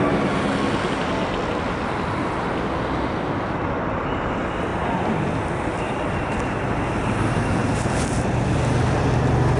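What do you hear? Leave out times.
Steady road traffic: cars and other vehicles passing, their engines rising and falling in pitch as they go by.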